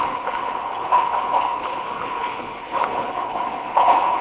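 A few scattered light knocks or clicks over a faint steady background, the sharpest one near the end.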